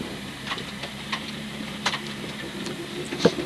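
Citroën C2 R2 Max rally car idling quietly, heard from inside the cockpit, with scattered clicks and knocks from the crew moving about the cabin. Two sharper knocks come near the end.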